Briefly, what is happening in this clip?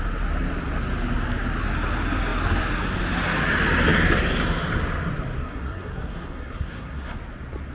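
Street traffic.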